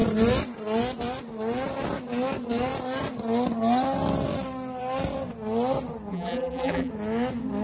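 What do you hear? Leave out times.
Drift car engines revving hard, their pitch swinging up and down with quick throttle blips as the cars slide, with some tire squeal.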